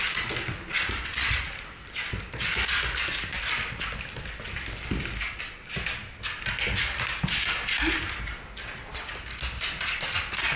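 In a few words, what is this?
dog claws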